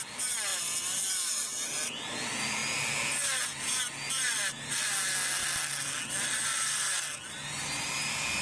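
Dremel rotary tool drilling into a Saturn's plastic intake manifold. It gives a high-pitched motor whine that sags and rises in pitch several times, with a few brief dips in level, while drilling a stop hole before the leaking section is cut out.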